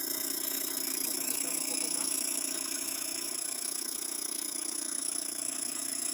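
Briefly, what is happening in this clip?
Grain mill with metal grinding discs running steadily as it mills coarse cracked maize into fine meal.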